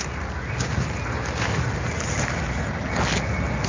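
Wind buffeting the phone's microphone as a steady low rumble, with a few crunching footsteps on the gravelly beach.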